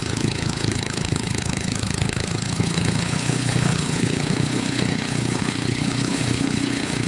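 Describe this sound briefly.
1970 Sears Craftsman 8-horsepower two-stage snowblower engine running steadily at high throttle while the machine is pushed through deep snow.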